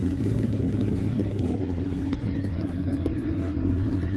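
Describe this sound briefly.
Suzuki Bandit motorcycle engine idling steadily as it warms up.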